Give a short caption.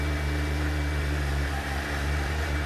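Kubota L2501 compact tractor's three-cylinder diesel engine running steadily as the tractor is driven.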